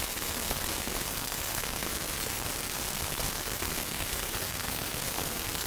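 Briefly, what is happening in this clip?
Steady hiss of an open recording microphone's noise floor, with no other distinct sound.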